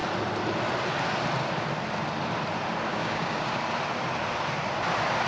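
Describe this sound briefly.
Model train running on the layout's track, its wheels and motor making a steady rushing rattle.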